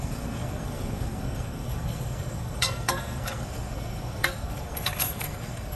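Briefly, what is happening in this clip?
Light metallic clinks and jingles of a small chain and steel hardware being handled on a post hole digger's driveshaft, in scattered clusters over a steady low hum.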